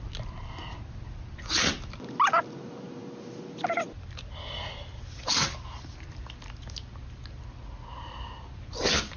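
A Shih Tzu dog sneezing repeatedly in a sneezing fit: several short, sharp sneezes a couple of seconds apart.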